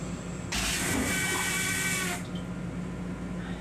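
A burst of pressurised air hisses, starting suddenly about a second in and lasting about a second and a half, over the steady low hum of an M7 railcar.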